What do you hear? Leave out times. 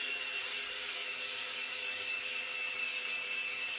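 WorkPro cordless electric screwdriver running steadily, its motor whining as it drives a long construction screw into wood.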